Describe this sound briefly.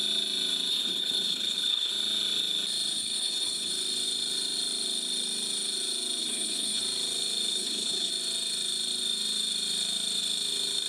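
CNC mill's rotary-axis spindle turning burl-wood ring stock while a boring bar bores out the ring's inner diameter, the spindle at up to 1600 rpm.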